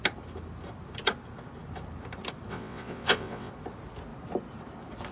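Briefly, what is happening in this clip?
Scattered small metal clicks and clinks as bolts and a steel sway-bar mounting bracket are handled, lined up and threaded in by hand against the car's rear subframe.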